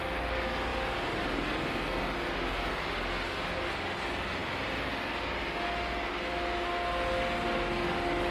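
Ambient drone soundtrack: a steady rumbling wash of noise with a few long held tones that fade in and out, the tones thinning out midway and returning stronger near the end.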